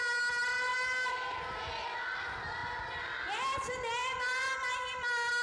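A woman's voice singing long, high, held notes into a microphone in fervent praise worship, with a pitch slide up into a new note about three and a half seconds in.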